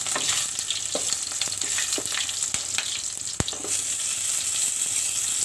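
Hot refined oil sizzling and crackling in a karahi as mustard seeds, cumin, curry leaves and chopped green chillies fry for the tempering, stirred with a wooden spatula. One sharp click about halfway through.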